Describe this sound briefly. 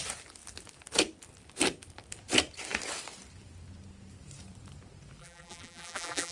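Hands squeezing and kneading a large mass of glossy slime, which gives off irregular clusters of sharp clicks and crackles as air pockets in it pop. There are a few short quiet pauses between handfuls.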